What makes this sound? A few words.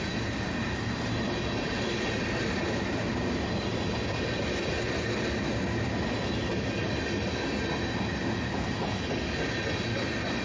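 freight train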